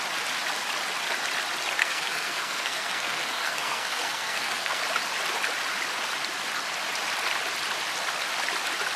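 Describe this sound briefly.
Shallow river running over rocks and small riffles: a steady, even babble of splashing water.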